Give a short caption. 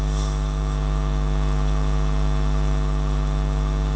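Steady, loud electrical mains hum with a dense stack of overtones, picked up by the recording, with a couple of faint clicks.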